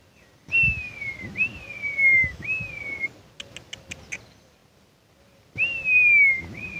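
A person whistling to call the dogs: three slurred, downward-sliding whistles, then two more a few seconds later. Between them comes a short run of tongue clicks.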